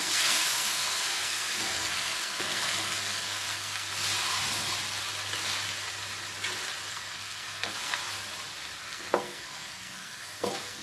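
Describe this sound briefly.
Cooked rice stir-frying in a hot stainless-steel kadai with fried cauliflower and peas.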